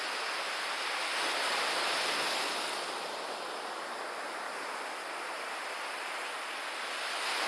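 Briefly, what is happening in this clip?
Sea surf on a sandy beach: small waves breaking and washing up over the sand in a steady rush.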